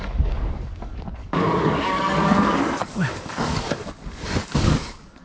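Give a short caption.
Power ice auger drilling a hole through lake ice, its motor running under load.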